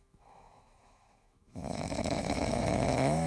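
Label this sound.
cat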